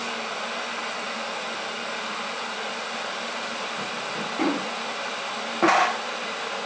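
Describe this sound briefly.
Water heating toward the boil with a steady hiss and hum.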